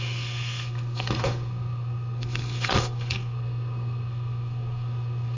Kanton Levine - electrical device3
I used a razor to make interesting sounds by varying the settings
electric-razor, electrical-device, homemade-instrument, razor